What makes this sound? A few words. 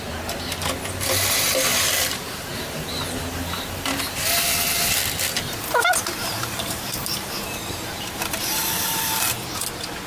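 cordless screwdriver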